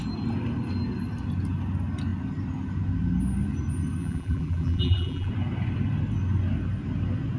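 Steady low background rumble, like distant traffic, with a few faint clicks and a brief high chirp about five seconds in.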